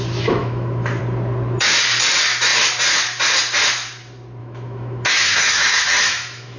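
Two blasts of compressed air, each a loud hiss that pulses in several surges as the trigger is worked, blowing brake cleaner off a nitro model engine. The first starts about one and a half seconds in and the second, shorter one follows about a second after it.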